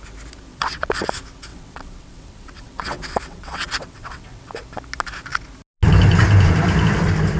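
Sparse small scrapes and clicks of handling noise near the microphone. About six seconds in, after a cut, these give way to a steady low rumble from the boat's running engine.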